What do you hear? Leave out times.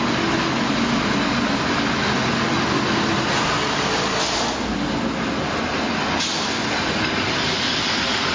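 FS ALn 668 diesel railcar set rolling past close by: diesel engine and wheel-on-rail noise.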